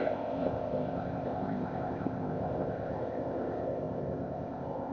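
Car engine and road noise heard inside the cabin while driving, a steady hum.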